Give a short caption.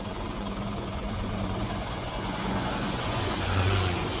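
Truck engine running heard from inside the cab as it drives slowly over a rough rocky track, its pitch rising and falling with the throttle, with scattered knocks and rattles from the cab over the bumps.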